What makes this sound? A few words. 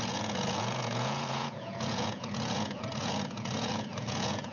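tractor engine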